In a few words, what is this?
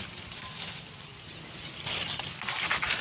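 rustling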